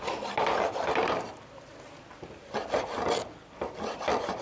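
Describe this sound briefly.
Knife cutting through a raw trevally fillet on a wooden cutting board: repeated rasping, sawing strokes of the blade through the flesh, with the blade scraping and tapping against the board.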